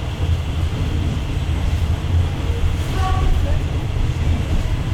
Soundscapes > Other
Train Ride, Bangkok, Thailand (Feb 24, 2019)
Sounds recorded on a train in Bangkok. Features rhythmic train movement, background conversations, and ambient city sounds.